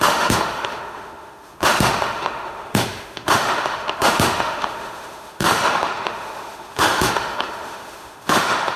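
Aerial fireworks shells bursting: sharp bangs about every second, many in quick pairs, each followed by a crackling fizz that fades away.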